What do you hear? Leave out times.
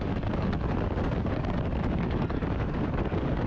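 Stock car racing around an oval, heard from an onboard camera inside the stripped-out cabin: engine and road noise mixed with heavy wind buffeting on the microphone, a loud, steady wash of noise with no clear changes in pitch.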